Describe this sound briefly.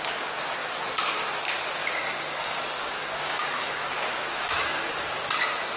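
Badminton rally in an arena.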